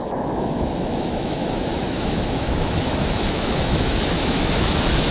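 Whitewater river rapid rushing around a kayak: a steady, loud wash of moving water, with a brighter hiss joining in about half a second in and dropping away near the end as the boat runs through the white water.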